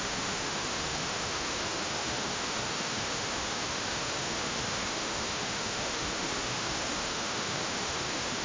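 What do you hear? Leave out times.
Steady, even static hiss with nothing else heard in it.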